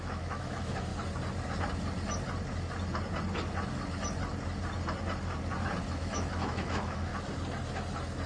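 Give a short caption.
Radio-controlled model bulldozer running steadily as it pushes dirt: a low engine-like drone with dense clicking from its tracks and small stones.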